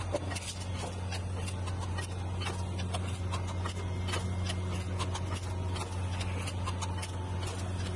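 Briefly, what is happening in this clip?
Automatic glass-syringe filling and plugging machine running: a steady low hum with frequent light clicks and taps from the mechanism.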